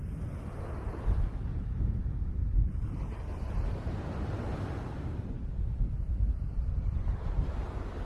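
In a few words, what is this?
ocean waves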